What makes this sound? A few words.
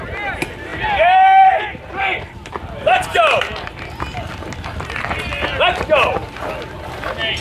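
baseball game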